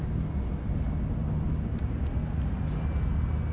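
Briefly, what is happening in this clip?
Steady low drone of a motor vehicle's engine running nearby, with city street ambience.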